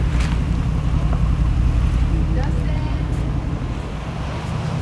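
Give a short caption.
Low, steady rumble of an SUV's engine as it drives slowly away, with a few sharp clicks and faint voices over it.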